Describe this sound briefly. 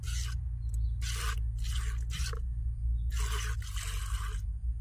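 Hand milking of a cow.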